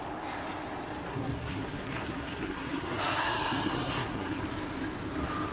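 Water running and splashing at a marble hamam basin while a bather's soaped head is scrubbed and rinsed.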